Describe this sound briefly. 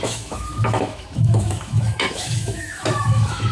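Ginger-garlic paste sizzling loudly in hot oil with browned onions in a steel pot.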